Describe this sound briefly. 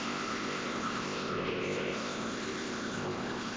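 Poulan Pro riding lawn mower engine running at a steady speed as the mower drives across grass.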